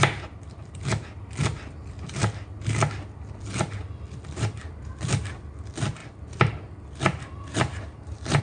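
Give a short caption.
Kitchen knife chopping spring onions on a cutting board.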